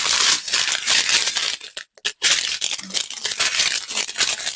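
Thin plastic bags crinkling as small packets of diamond painting drills are pulled out of a larger clear plastic bag and handled, with a short break about one and a half seconds in.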